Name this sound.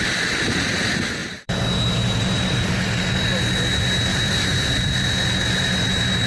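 engine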